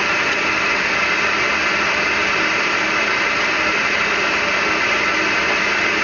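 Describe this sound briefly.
Supermax YC-1-1/2VS vertical milling machine's variable-speed spindle head running under its motor.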